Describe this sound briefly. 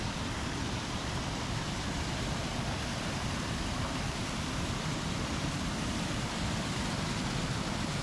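A small waterfall, some 10 to 15 feet wide, with water pouring over it in a loud, steady rush, running strong after recent rain.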